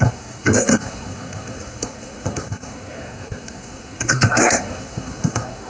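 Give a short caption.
Computer keyboard being typed on: faint clicking keystrokes in short, irregular bursts with pauses between.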